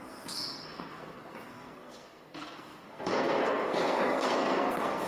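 Tennis ball knocks off racket strings and court in a large indoor hall, faint at first. About three seconds in a loud, steady rushing noise comes up and covers them, and a sharp hit cracks out near the end.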